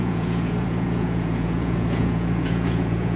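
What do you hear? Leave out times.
Nippon Sharyo light rail car standing at an underground platform, its onboard equipment giving a steady low hum.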